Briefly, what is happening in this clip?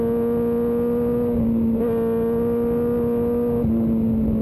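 2005 Yamaha R1's inline-four engine at high revs with heavy wind rush.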